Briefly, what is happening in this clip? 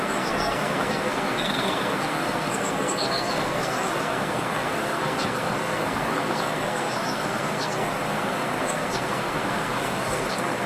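Steady outdoor ambience, an even hiss, with faint, scattered high bird chirps and a few short trills.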